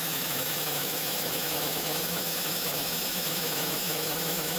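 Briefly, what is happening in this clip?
Bei & Hong brushless 6-inch cordless mini chainsaw cutting through wood, its motor and chain running steadily for the whole cut without cutting out.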